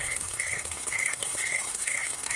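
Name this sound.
mole cricket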